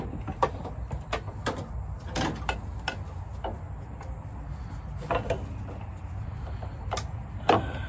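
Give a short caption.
Irregular metal clicks, clunks and scrapes as a replacement starter motor is worked into its mounting on a lawn tractor's engine.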